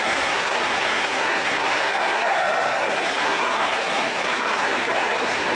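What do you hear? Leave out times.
Audience applauding: a steady round of clapping.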